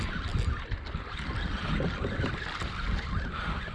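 Wind buffeting the microphone as an uneven low rumble, with a few faint scattered clicks over it.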